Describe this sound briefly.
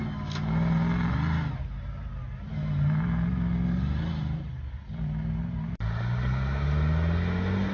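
Comp safari off-road racing buggies' engines revving hard as they power across loose sand, the pitch climbing and dropping again and again with throttle and gear changes. The sound switches abruptly a few times from one car to another.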